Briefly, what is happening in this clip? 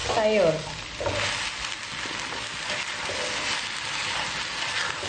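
Leafy greens and chopped vegetables sizzling as they are stir-fried in a wok, with a metal spatula scraping and knocking against the pan again and again.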